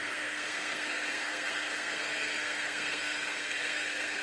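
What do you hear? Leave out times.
Electric hand mixer running steadily, its twin beaters whisking chilled whipping cream in a glass bowl as it starts to froth; an even motor hum with a whirring whine above it.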